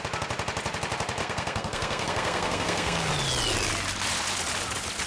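Sustained rapid machine-gun fire, a fast even stream of shots that grows louder toward about three and a half seconds in and eases near the end. A low tone slides downward beneath the gunfire around the middle.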